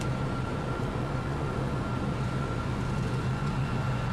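Steady in-flight drone of an airliner cabin: engine and airflow noise with a strong low hum and a faint steady whine above it.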